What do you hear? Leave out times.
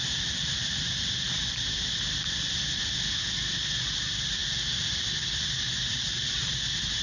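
Steady, unbroken drone of an insect chorus.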